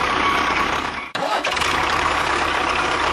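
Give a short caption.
Engine running steadily.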